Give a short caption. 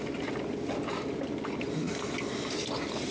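A steady low hum inside a car cabin.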